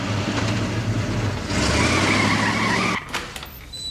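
Car engine running as a convertible drives, joined about halfway by a wavering tyre squeal. Both cut off suddenly near the end.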